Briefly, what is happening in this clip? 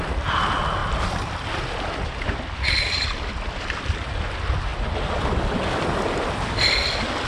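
Wind buffeting the microphone over sea waves washing against a rock jetty.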